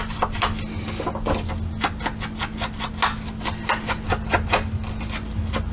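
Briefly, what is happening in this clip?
Ink blending tool being dabbed and rubbed along the edges of a sheet of patterned paper on a tabletop.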